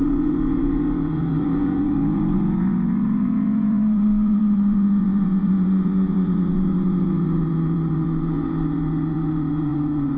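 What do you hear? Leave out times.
Honda CB500F parallel-twin engine heard on board while riding.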